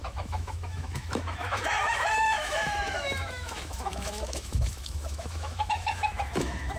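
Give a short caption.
Gamecock roosters crowing from their cages, several crows one after another with clucking between them.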